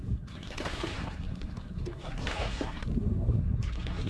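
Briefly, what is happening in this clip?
Kayak being paddled: a series of paddle strokes swishing through the water, over a steady low rumble.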